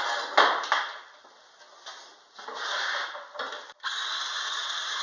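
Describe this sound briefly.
Knocks and clatter of wood and tools being handled.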